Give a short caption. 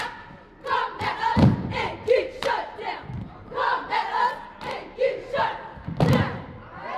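A cheerleading squad shouting a chant in unison, punctuated by sharp stomps and claps on a wooden gym floor.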